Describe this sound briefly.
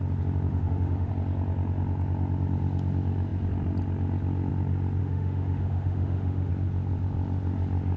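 The four-cylinder Lycoming piston engine and propeller of a Reims-Cessna F172P Skyhawk, running steadily as the light plane taxis. It grows a little louder.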